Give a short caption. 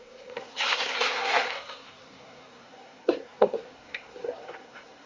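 Aquarium water sloshing and dripping as dirty water is scooped out of a glass tank with a plastic jug.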